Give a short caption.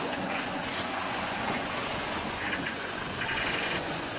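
Four-wheel-drive vehicle driving slowly along a sandy off-road track: steady engine and tyre noise.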